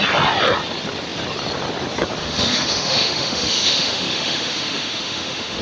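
Black Sea surf on a pebble beach: a wave breaks right at the start, and its foam hisses up the shore a couple of seconds later, over a constant rush of water and wind buffeting the microphone.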